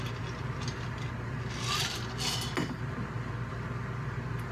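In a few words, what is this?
drinking glass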